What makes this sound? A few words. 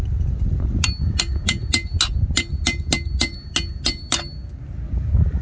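drill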